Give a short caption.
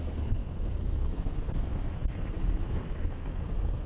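Go-kart engine running at race pace, heard from an onboard camera on the kart, with wind noise buffeting the microphone.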